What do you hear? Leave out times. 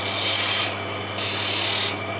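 Wood lathe running with a steady hum while a turning chisel is held to the spinning wooden spindle in several short passes, each a brief scraping hiss. Two sharp ticks come between the cuts.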